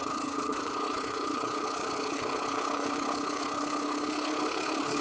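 Yamaha TW200's single-cylinder four-stroke engine running while riding, a steady pitched hum that dips slightly and then climbs gradually in pitch over a light hiss.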